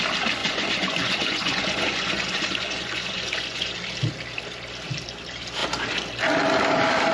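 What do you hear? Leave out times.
Water running at a sink as the ATV's removed fuel tank is filled, a steady rush that eases off.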